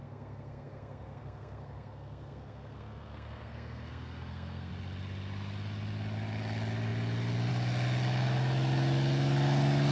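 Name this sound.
propeller airplane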